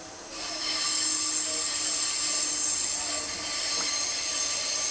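Electric suburban train heard from inside the carriage: steel wheels squealing against the rails, a loud, high squeal of several tones at once that sets in about half a second in and holds steady.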